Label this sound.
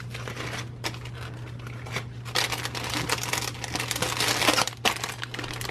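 plastic bag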